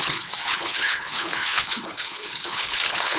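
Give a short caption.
Plastic bubble wrap crinkling in quick, irregular crackles as hands handle and unwrap it.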